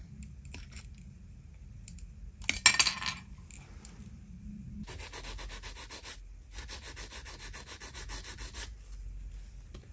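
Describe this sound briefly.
A few sharp clicks of small parts being handled.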